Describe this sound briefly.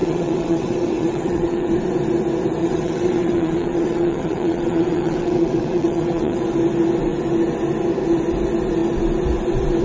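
Spray booth fan running with a steady hum, under the hiss of an airbrush spraying translucent black paint onto a lure; the hiss breaks off briefly a few times.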